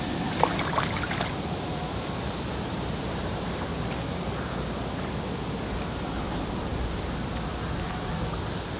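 Steady wash of noise from an experimental tape piece: a low rumble under a constant high hiss, with a few faint clicks and crackles in the first second or so.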